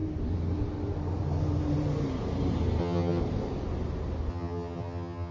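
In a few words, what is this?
mechanical hum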